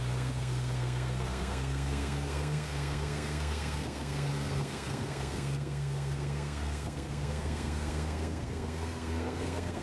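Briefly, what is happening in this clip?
Motorboat engine running at speed with water rushing past and wind buffeting the microphone.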